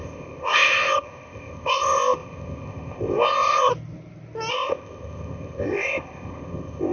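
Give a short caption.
Scottish Fold mother cat meowing loudly and repeatedly, six calls that each rise and fall in pitch; she is calling after losing her newborn kittens.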